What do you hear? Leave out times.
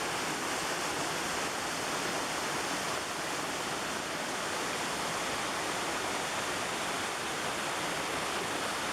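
A shallow rocky stream rushing in small cascades over and between mossy boulders: a steady, unbroken rush of falling water.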